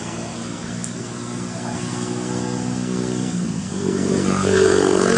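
Motor vehicle engine running steadily, growing louder as it comes closer, with its pitch shifting about four seconds in.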